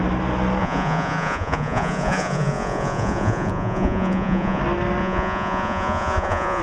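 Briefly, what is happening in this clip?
Several race car engines running at once, their pitches rising and falling as the cars rev through the corner.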